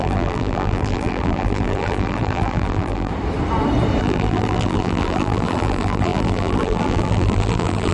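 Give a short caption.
Hiroshima Electric Railway streetcars running past on street track, with a steady rumble of steel wheels on the rails mixed with road traffic.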